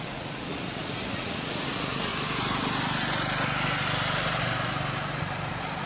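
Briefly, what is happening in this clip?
A motor vehicle passing by.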